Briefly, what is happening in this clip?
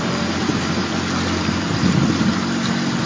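Motorboat engine running steadily under way: a low, even hum under a steady rush of wind and water.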